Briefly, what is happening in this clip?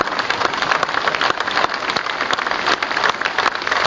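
Audience applauding steadily: many hands clapping at once in a dense, unbroken stream.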